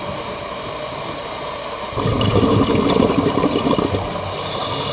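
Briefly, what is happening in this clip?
Scuba diver breathing through a regulator underwater, about four slow breaths: a short high hiss on each inhale alternating with a longer bubbling rush on each exhale, over a steady faint hiss.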